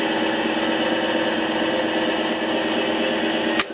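Mini lathe running at high speed in reverse, a steady motor and spindle whine, while a 3-48 tap in the spindle cuts teeth into an extruder roller. Near the end a sharp click, then the whine falls in pitch as the spindle slows down.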